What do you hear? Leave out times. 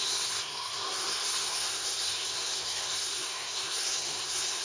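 Angle grinder grinding the corner of a steel grille frame into a rounded radius, running without a break. Its motor whine sags under load and rises briefly a few times as the disc comes off the metal.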